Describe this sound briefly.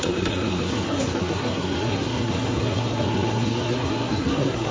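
Vehicle engine idling with a steady low hum.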